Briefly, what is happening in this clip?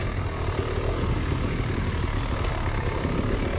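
Two-stroke dirt bike engine revving up and down over and over as the throttle is worked along a trail.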